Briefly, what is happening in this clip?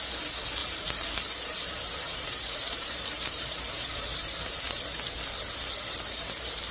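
Chopped onion, scallion and tomato sizzling steadily in hot oil in a pot.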